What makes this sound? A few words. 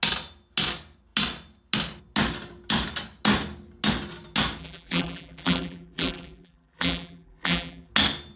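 hammer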